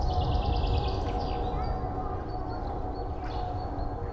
Krampenburg, near Müggelheim, Berlin - forest ambience, camping, aircraft
the nearby camping awakens, people rise tents and fix their lodges. forest ambience, frequently disrupted by aircrafts departing from Berlin Schönefeld airport.
(SD702, NT1A)